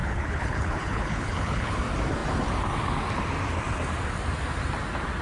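Steady low background rumble with a soft hiss, swelling slightly about halfway through; no distinct sound from the grazing deer stands out.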